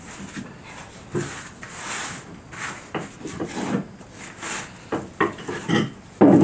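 Old cement tiles being handled on a hard floor: irregular scrapes as they slide against the floor and each other, and clacks as they are picked from a stack and set down, with the loudest knocks about six and a half seconds in and near the end.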